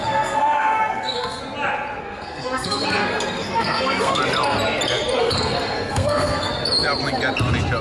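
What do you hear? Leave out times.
Basketball game in a large gym: a ball bouncing on the hardwood court among the voices of spectators and players, echoing in the hall.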